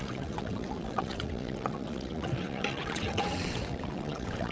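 Water lapping steadily against a mangrove log, with small clinks of a metal spoon stirring a drink in a stainless steel mug.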